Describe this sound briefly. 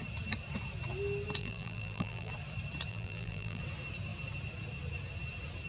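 Insects droning steadily at a high pitch, over a low rumble, with a few sharp clicks scattered through.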